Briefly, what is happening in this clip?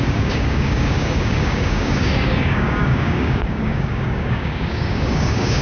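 Steady, low rumbling outdoor background noise of a street market, like wind on the microphone and passing traffic.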